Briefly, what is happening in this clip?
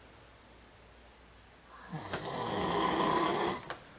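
A man snoring loudly in his sleep.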